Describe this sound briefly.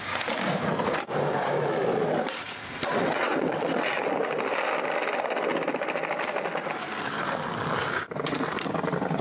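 Skateboard wheels rolling hard over stone paving tiles, with scattered clacks and knocks from the boards.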